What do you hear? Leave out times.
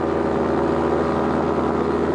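Powered paraglider's paramotor engine and propeller running steadily in flight.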